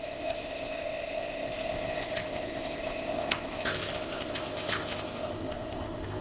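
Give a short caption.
Rotisserie motor humming steadily as it turns the spit, over the hiss of the lit gas grill.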